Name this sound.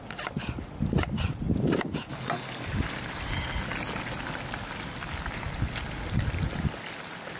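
frying pan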